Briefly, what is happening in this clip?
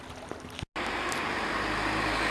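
Road traffic: a motor vehicle passing close by.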